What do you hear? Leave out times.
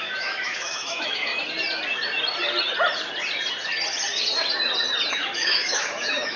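Caged white-rumped shamas (murai batu) singing, many songs overlapping at once in a dense, unbroken tangle of rising and falling whistled phrases.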